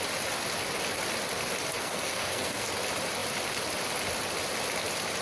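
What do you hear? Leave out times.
Steady rain falling on trees and grass: an even hiss dotted with fine drop ticks, unchanging throughout.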